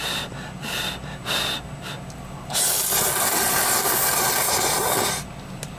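Person slurping Shin Ramyun instant noodles: three short breaths, then one long slurp lasting about two and a half seconds.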